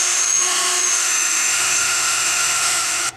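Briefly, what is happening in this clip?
Handheld flex-shaft rotary tool running at speed on the wood of the rifle's forend: a steady high whine with a slight waver in pitch.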